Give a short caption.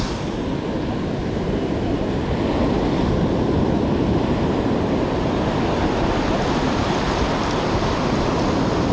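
Ocean surf breaking on a beach.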